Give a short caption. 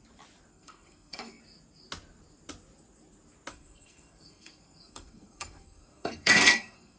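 Dishes and cutlery clinking and knocking in scattered strokes.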